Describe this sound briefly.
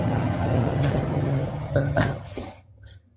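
A person drinking soda from a glass bottle.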